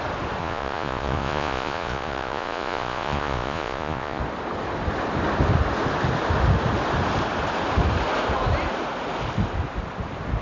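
Sea surf washing and breaking over breakwater rocks, a steady rushing wash, with wind buffeting the microphone in irregular low rumbles.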